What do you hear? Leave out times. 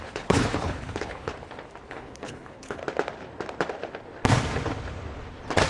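Aerial firework shells bursting in a continuous string of sharp bangs, each fading off in a rumble.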